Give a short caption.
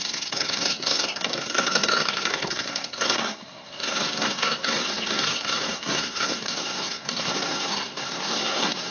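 Turning tool cutting into wood spinning on a lathe: a harsh, rattling scrape, broken by several brief gaps.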